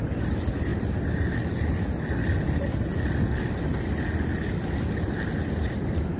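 A steady low engine hum, even throughout, with a faint click near the start and another near the end.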